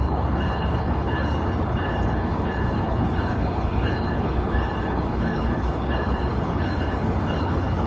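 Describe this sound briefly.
Diesel train running at a station with a steady low rumble.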